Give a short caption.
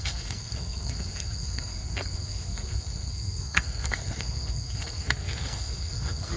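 Steady, high-pitched drone of insects, holding two constant pitches throughout, over a low rumble, with a few scattered short clicks.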